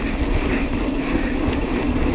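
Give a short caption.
Mountain bike ridden over a rough dirt trail: steady rumble and rattle from the tyres and bike, with wind on the action camera's microphone.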